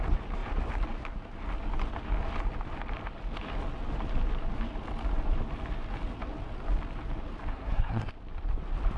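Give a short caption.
Mountain bike rolling fast over a dirt trail: a steady crunching rush of tyres on loose ground with many small rattles and knocks from the bike, picked up through the handlebar mount.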